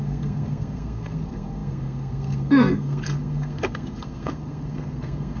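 A person biting and chewing a crispy fried chicken wing, with many short crunchy clicks, over a steady low hum. About two and a half seconds in there is a short hummed "mm" that falls in pitch.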